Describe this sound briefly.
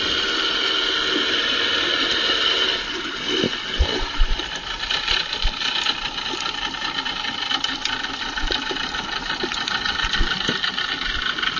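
Muffled water sound picked up by a camera under the surface: a steady rush of moving water, with a handful of sharp knocks.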